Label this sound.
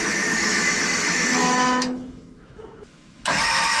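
electric motor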